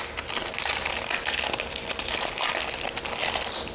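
Wrapper of a 1990 Score NFL Football Series 2 card pack being torn open and crinkled by hand: a run of crackling and crinkling with a few louder tears, dying down near the end.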